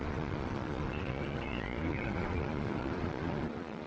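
Outdoor city ambience: a steady low rumble of traffic with faint distant voices. The rumble drops away suddenly near the end.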